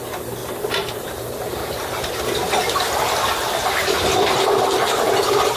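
Toilet flushing behind a closed bathroom door: a sharp click about half a second in, then rushing water that builds to its loudest near the end.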